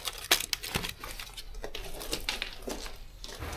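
Dry tinder and small sticks being gathered and handled by gloved hands: irregular crackling, snapping and rustling of dry plant debris and wood. A low rumble sets in near the end.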